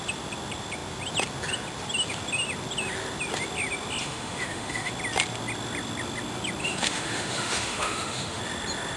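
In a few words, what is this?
birds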